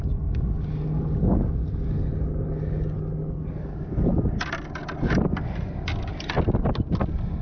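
Steady wind and outdoor noise on the microphone on a boat, with a low hum for a few seconds. About halfway through comes a run of sharp knocks and clicks as a fish, lip gripper and landing net are handled on the deck.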